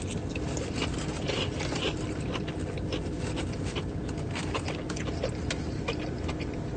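Close-up chewing of crunchy extra-crispy fried chicken tenders: faint, irregular crackles and crunches, with a louder bite right at the start.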